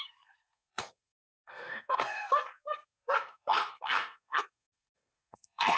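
A man laughing hard in short, separate bursts: one loud burst at the start, a run of quick bursts about three or four a second through the middle, and louder, denser laughter again near the end.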